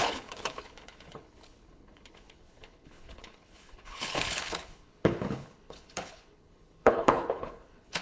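Kitchen items being gathered and set down on a countertop: a disposable aluminium foil pan rustling and crinkling as it is handled, with several sharp knocks and clinks as the pan and bottles are put down.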